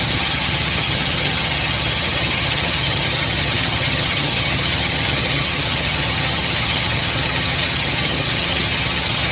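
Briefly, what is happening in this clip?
Large band sawmill running steadily, its vertical blade cutting lengthwise through a teak log: a constant low hum under a steady higher hiss.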